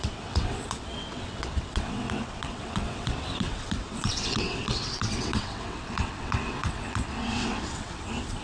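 Rubber mallet striking a metal tent peg into the ground: about twenty quick, sharp taps at roughly three a second, stopping shortly before the end.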